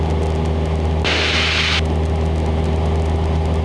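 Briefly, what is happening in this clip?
Cessna 172's engine and propeller running steadily, heard as a low drone with a few steady tones, likely through the headset intercom.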